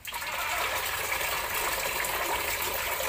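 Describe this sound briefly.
Water from an outdoor tap running into a plastic bowl while food is rinsed by hand.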